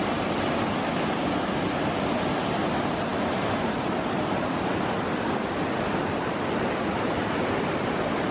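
Loud, steady rushing of white-water rapids and falls pouring over rock.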